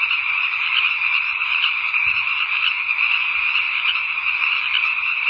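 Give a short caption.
A dense chorus of many frogs calling at once, steady and unbroken, as night ambience.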